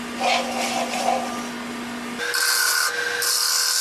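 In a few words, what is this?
wood lathe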